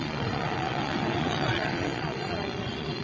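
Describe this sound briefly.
Busy street traffic at a junction: car engines and tyres passing close by in a steady wash of traffic noise, with voices in the background.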